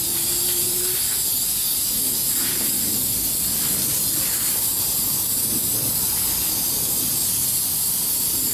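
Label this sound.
spray can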